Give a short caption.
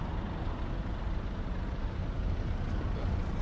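Cars driving past on a cobbled town street, over a steady rushing background noise.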